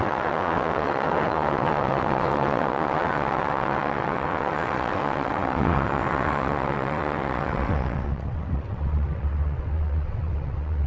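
Big truck engine and tyre noise, a steady dense roar. About seven and a half seconds in, the higher part of the noise drops away suddenly, leaving a low rumble.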